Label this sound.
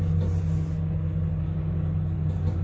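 motor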